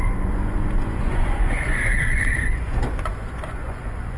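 Steady low rumble of a car's engine and road noise heard inside the cabin while driving in traffic. A brief high-pitched sound comes about two seconds in, and a few sharp clicks follow about a second later.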